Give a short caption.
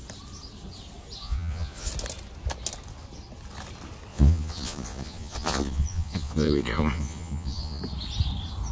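Birds chirping faintly over a low background rumble.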